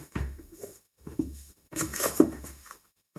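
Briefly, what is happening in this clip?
Cards and a pack being handled, with scattered rustles and a couple of sharp taps.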